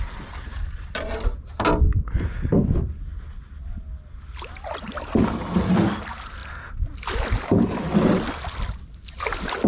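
Wooden paddle stroking through the water beside a small aluminium boat, a splash with each of several irregular strokes.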